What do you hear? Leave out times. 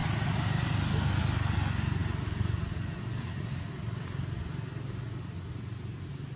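A steady low engine hum runs throughout, with a steady high-pitched insect drone over it.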